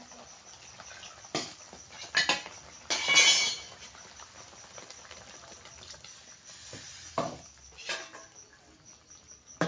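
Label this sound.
cooking pot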